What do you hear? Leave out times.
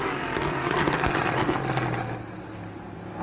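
Race car engines running at high revs, their pitch sweeping down and back up several times as cars pass at speed.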